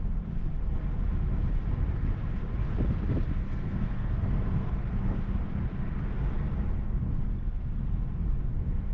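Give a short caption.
Inside the cabin of a Mazda3 Turbo cruising: a steady low engine and road rumble.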